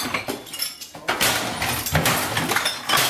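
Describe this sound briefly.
Objects being smashed in a room: a rapid series of loud crashes and breaking sounds, with glass clinking and breaking among them.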